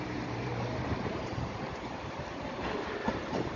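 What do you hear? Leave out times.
DDB1 diesel train running in on its diesel engine, a steady low drone.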